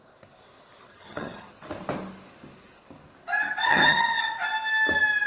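Rooster crowing: one long crow of about two seconds, starting a little past the middle, after a few short, sharp sounds about a second in.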